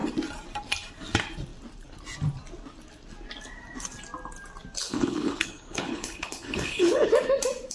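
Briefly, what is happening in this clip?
Steel spoons clinking and scraping against steel plates and a steel bowl in many irregular taps as puris are filled, mixed with the crunch and chewing of puri shells being eaten quickly.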